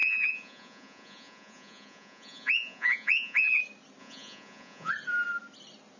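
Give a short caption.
Cockatiel whistling in short phrases of two or three quick, sharply swooping notes, repeated with pauses.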